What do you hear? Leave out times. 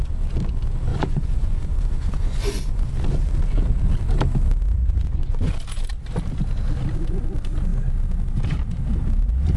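Truck running, heard from inside the cab as a steady low rumble, with frequent clicks and scrapes close to the microphone.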